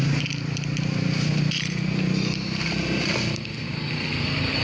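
An engine running steadily, with a few light metal clicks and scrapes of a flat screwdriver prying a clutch shoe return spring into place on a scooter's centrifugal clutch.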